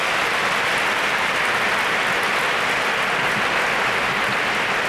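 Audience applauding: a steady wash of many hands clapping in a large hall.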